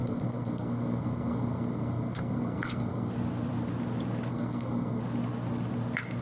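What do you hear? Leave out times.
Fishing reel being cranked to reel in a line, its ratchet clicking rapidly.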